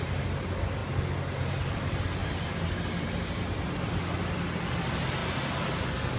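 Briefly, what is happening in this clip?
Loram rail grinder train working slowly past.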